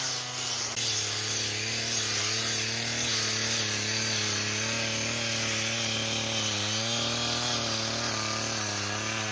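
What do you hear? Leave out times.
Backpack brush cutter's small petrol engine running steadily at high speed while its spinning head cuts weeds and grass, the engine note wavering slightly as it takes the load.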